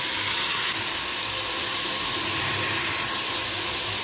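Chopped tomatoes and onions frying in oil in a pressure cooker pot, a steady sizzle.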